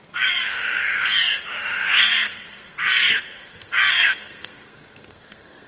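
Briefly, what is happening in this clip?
A bird calling.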